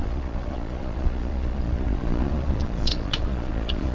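Boat engine running steadily while underway, a low, even rumble mixed with wind and water noise. A few short, high chirps come through about three seconds in.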